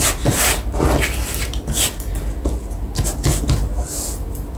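Hands shaping a ball of bread dough on a silicone baking mat: faint, irregular rubbing and soft pats of skin against dough and mat.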